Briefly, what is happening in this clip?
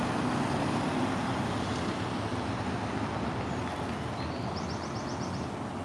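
Steady road traffic noise from passing cars, swelling a little and easing off.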